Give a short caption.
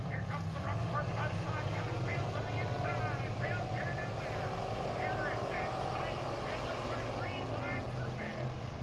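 A field of pure stock race cars running laps together, their engines a steady drone. People are talking close by.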